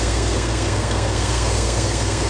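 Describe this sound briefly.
Sliced shallots and bird's eye chilies sizzling in hot oil in a wok, a steady frying hiss with a low hum beneath.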